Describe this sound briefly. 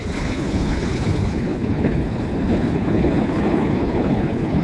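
Ocean surf breaking and washing up a sandy beach, with wind buffeting the microphone.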